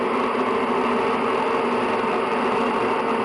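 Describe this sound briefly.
Bathroom exhaust fan running steadily: an even rush of moving air with a constant mid-pitched hum.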